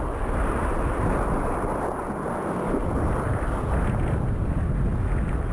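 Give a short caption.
Wind buffeting a chest-mounted GoPro's microphone while kitesurfing at speed, mixed with water rushing and slapping under the board.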